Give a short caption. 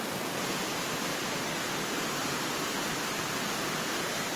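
Small waterfall pouring into a rocky pool.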